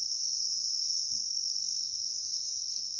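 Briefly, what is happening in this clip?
Insects droning steadily at a high pitch.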